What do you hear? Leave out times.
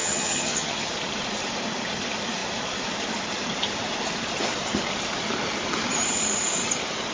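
Steady rush of a running stream.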